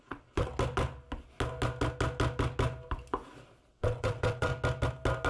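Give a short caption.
Scattered handling clicks and rustling.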